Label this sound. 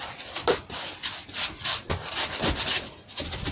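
paintbrush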